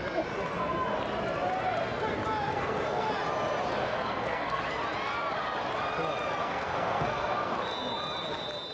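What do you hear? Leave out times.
Indoor arena crowd: many voices talking and calling out at once.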